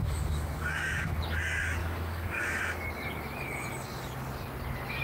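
A crow cawing three times in quick succession, each harsh call about half a second long, over a low steady rumble, with faint higher chirps from smaller birds after the caws.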